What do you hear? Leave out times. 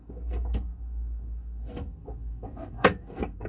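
A VW T3/Vanagon's 025 Motorsport 711 gear shifter and its linkage being worked through the gears, giving sharp metal clicks and clunks, some single and some in quick runs, over a low steady rumble.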